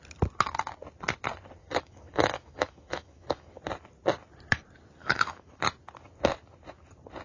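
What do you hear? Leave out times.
A person biting and chewing dry chalk, close-miked.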